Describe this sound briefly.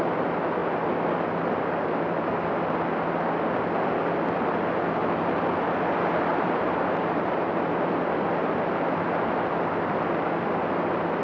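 Light aircraft in level cruise: a steady engine and propeller drone with a constant low hum, under heavy rushing airflow.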